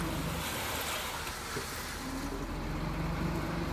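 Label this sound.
diesel engine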